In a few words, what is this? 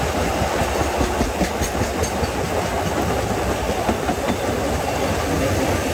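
freight train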